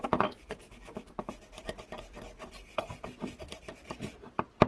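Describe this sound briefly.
Hand work on the brass burner of an antique gasoline blowtorch: scraping and rubbing of metal.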